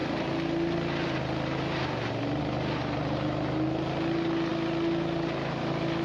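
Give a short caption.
Small engine of lawn-care power equipment running steadily at high throttle, its pitch stepping up or down slightly a few times.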